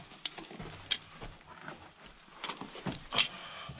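Footsteps crunching and scuffing on the loose rock and dirt floor of a mine tunnel, an irregular run of sharp scrapes and knocks, with the busiest cluster about three seconds in.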